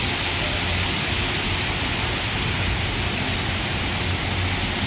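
Steady hiss of splashing water from the park's ornamental fountain pools, over a low uneven rumble.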